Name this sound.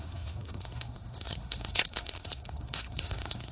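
card pack wrapper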